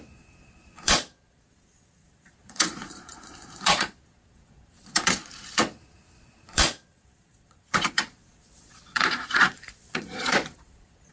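Transport buttons on a Pyle PT-659DU cassette deck being pressed, each press a sharp mechanical click. There are about a dozen clicks at roughly one a second, some in quick pairs.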